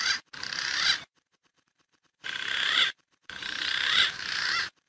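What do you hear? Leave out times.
Recorded green pigeon (punai) lure calls: wavering whistled calls in six short bursts, grouped in pairs, each starting and stopping abruptly with dead silence between.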